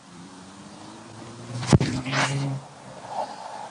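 A backhand disc golf throw of a lightweight Latitude 64 Saint driver: one sharp snap about two seconds in as the disc leaves the hand, followed by a brief rushing sound, over a faint low hum.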